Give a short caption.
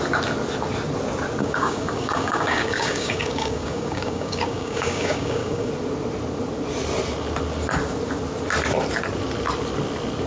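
Cavalier King Charles Spaniel nosing and tipping over small plastic cups on a carpet, with irregular light clicks and clatters of the cups and bursts of crunchy chewing as the dog eats the treats it finds.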